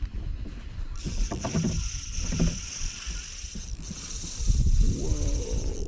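Spinning reel's drag buzzing steadily as a hooked fish pulls line off against it. It starts about half a second in, over a low rumble of wind on the microphone.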